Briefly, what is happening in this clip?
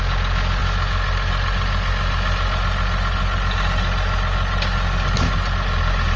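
John Deere 3650 tractor's diesel engine running steadily while it powers a hydraulic timber crane loading logs.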